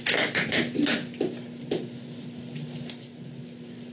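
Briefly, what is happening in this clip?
Scattered applause from a small audience.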